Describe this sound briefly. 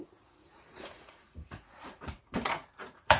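Plastic outer housing of a Singer 7466 sewing machine being handled and lifted off its chassis: scattered light clicks and knocks.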